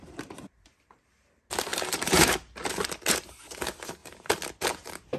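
Plastic food packets crinkling and rustling as they are handled and shuffled in a pantry drawer: a dense burst of crinkling a couple of seconds in, then a run of short separate rustles and light knocks.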